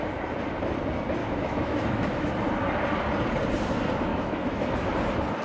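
A train moving along the track, its wheels rumbling over the rails, slowly growing louder.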